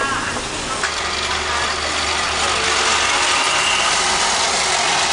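A motor vehicle's engine running with a steady low hum amid street noise, swelling for a few seconds and then cutting off suddenly near the end.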